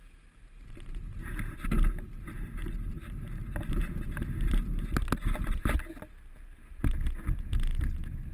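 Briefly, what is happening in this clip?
Wind buffeting the microphone of a bike-mounted camera as the bicycle sets off and rides along.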